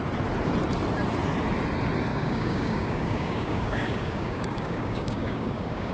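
Ocean surf surging and washing over a rock ledge, mixed with wind buffeting the microphone: a steady rushing noise, heaviest in the low end.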